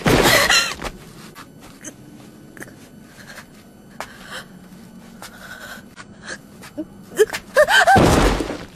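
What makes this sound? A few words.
female voice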